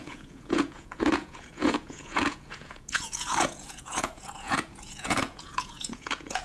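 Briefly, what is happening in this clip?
Close-up chewing of a mouthful of powdery ice.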